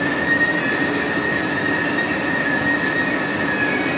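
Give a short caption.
Steady roar of a glassblowing hot shop's gas-fired glory holes and their combustion blowers, with a thin high whine that wavers slightly in pitch.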